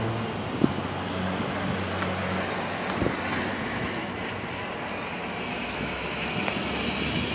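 Steady street traffic noise with the low hum of passing vehicles, and a couple of light knocks.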